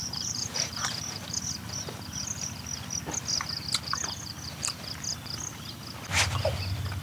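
Insects chirping in a steady fast pulsed pattern, with scattered light clicks and knocks over it and a sharper knock about six seconds in.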